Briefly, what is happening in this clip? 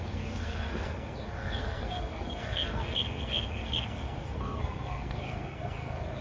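Birds calling.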